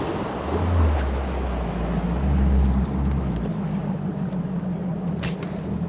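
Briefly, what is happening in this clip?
Bass boat's outboard motor running at speed, with wind and water rushing past the hull.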